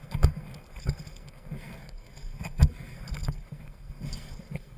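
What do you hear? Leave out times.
Metal clinking and knocking of via ferrata gear: carabiners and lanyard against the steel safety cable and its anchors, with scuffs and thumps on rock.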